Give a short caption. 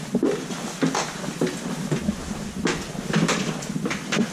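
Footsteps climbing old wooden stairs and crossing a bare wooden floor.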